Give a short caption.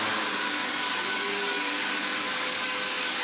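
JCUT 1330 wood CNC router running: a steady hiss of its dust-extraction fan under the whine of the machine's motors, with tones that shift in pitch a few times.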